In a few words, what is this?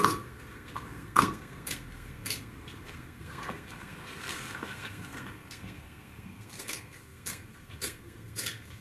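scissors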